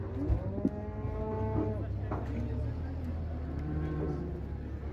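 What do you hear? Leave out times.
Yearling cattle mooing: several long, overlapping moos one after another.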